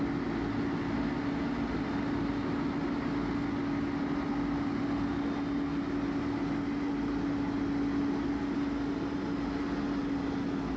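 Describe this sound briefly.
Heavy-haulage truck diesel engines running steadily at idle.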